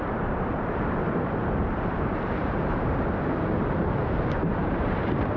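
Whitewater rapids rushing under a raft, a loud steady rush of noise mixed with wind buffeting the microphone.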